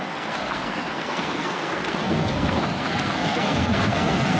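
Surf breaking and washing on the shore: a steady rushing noise that grows slowly louder, with a low rumble coming in about halfway through.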